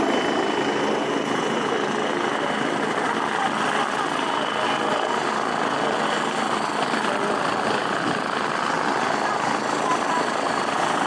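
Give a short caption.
Bell AH-1F Cobra helicopter flying a display overhead: its two-bladed main rotor chops rapidly and steadily, with a thin high turbine whine over it.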